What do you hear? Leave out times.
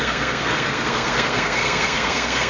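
Class 52 'Western' diesel-hydraulic locomotive D1062, with twin Maybach V12 diesel engines, running at low speed as it approaches and passes.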